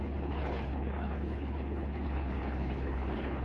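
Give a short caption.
Hitachi Zaxis 110 excavator's diesel engine running steadily under load as the machine tracks onto a lowbed trailer, with occasional sharp clanks of the steel tracks on the deck.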